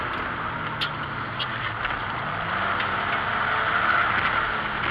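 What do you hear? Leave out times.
BMW 528e's straight-six engine heard from inside the stripped race-car cabin at racing speed, its pitch rising under acceleration and dropping back at each gear change or lift, over loud wind and road noise.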